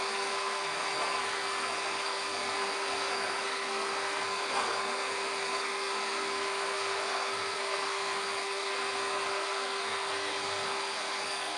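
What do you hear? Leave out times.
Numatic Charles CVC370-2 1000-watt canister vacuum cleaner running steadily with a constant whine, its air-driven AiroBrush turbo head being pushed back and forth over carpet.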